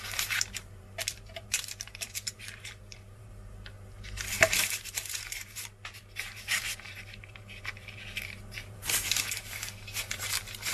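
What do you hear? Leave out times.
Baking paper rustling and crinkling in spells as puff pastry is folded into parcels on it, with a few single sharp clicks over a faint steady low hum.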